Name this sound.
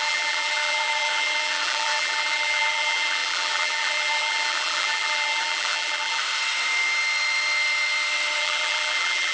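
CNC router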